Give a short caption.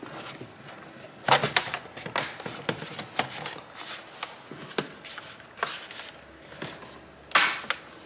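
Plastic bottom cover of an MSI GL75 Leopard laptop being pressed back onto the chassis by hand: irregular plastic clicks and knocks as the clips are worked into place.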